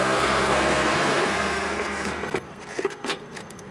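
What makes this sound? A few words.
vacuum hose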